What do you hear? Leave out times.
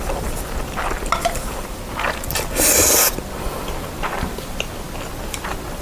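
Close-miked eating sounds: wet chewing and mouth clicks of glass noodles (japchae).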